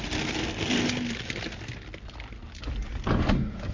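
Plastic sheeting and snack bags rustling and crinkling as they are rummaged through and lifted, with a few sharp knocks and thumps about three seconds in.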